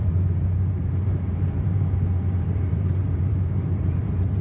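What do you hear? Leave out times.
Steady low cabin drone of an Embraer E195 airliner in flight, heard from a window seat over the wing. It is the hum of its turbofan engines and the airflow, strongest in a deep hum and even throughout.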